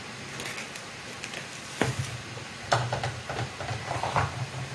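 Mushroom pieces and their containers being handled and dropped into a pan of wet spice marinade: scattered light clicks, a sharp knock about two seconds in and another about a second later, then small irregular clicks and rustling.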